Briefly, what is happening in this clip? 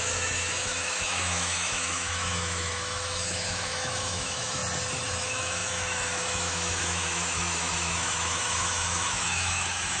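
A small electric motor running steadily with a hiss over it, typical of a power tool used in detailing, such as a vacuum or drill brush.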